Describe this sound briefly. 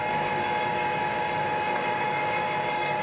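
Kingston HD series geared-head engine lathe running with its spindle at 340 RPM, a steady whine of several tones from the headstock gearing.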